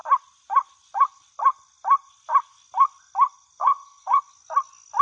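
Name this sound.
waterhen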